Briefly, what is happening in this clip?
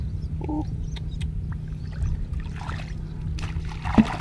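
Bare feet wading and splashing through shallow muddy water in a flooded rice paddy, over a steady low rumble.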